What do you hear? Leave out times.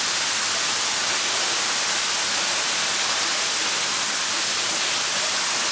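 Steady rush of flowing cave water heard as an even hiss.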